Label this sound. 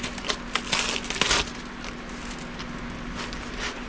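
plastic bag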